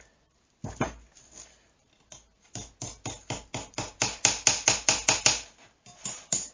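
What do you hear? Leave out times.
Small hammer tapping copper pipe-union soft jaw covers down onto the steel jaws of a three-jaw lathe chuck, seating them tight.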